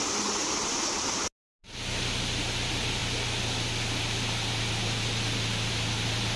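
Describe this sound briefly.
Shallow rocky stream running over stones, a steady sound of flowing water.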